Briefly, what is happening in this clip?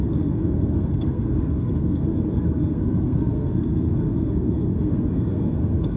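Steady low roar inside the cabin of a Boeing 737-800 in its climb: the CFM56-7B engines and the rush of air over the fuselage, with a faint, steady high whine.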